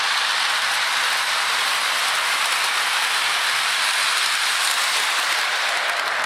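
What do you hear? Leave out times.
Lionel toy electric train running on its track, a loud, steady rattling noise of wheels and motor.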